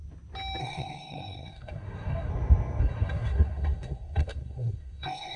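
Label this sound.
car chime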